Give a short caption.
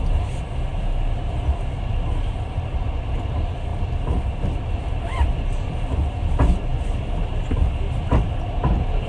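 Long-distance passenger train running along the track: a steady low rumble with occasional sharp clicks and knocks from the wheels and carriage.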